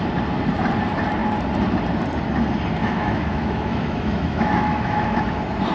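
Norfolk Southern intermodal freight train rolling away down the line, a steady rumble of its wheels on the rails. A thin, steady high tone joins in about four and a half seconds in.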